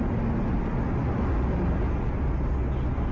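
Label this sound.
car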